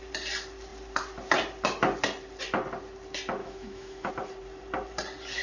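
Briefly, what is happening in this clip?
Metal spatula stirring and scraping fried rice around a steel wok: a run of quick irregular scrapes and clicks over a light sizzle, with a steady hum underneath.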